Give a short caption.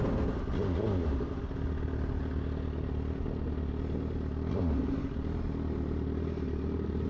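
Motorcycle ridden at a steady speed.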